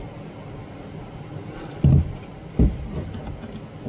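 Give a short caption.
Handling noise from a cordless impact driver fitted with a plastic bit-holder adapter: three sharp knocks.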